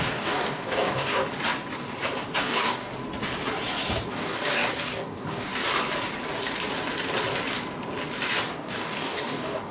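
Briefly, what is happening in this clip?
Packaging handled by hand.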